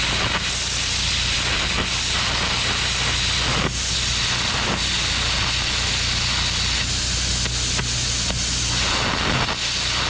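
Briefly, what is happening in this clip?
Stick-welding arc on a steel axle spring perch, a steady crackling sizzle that runs without a break, over a steady low hum.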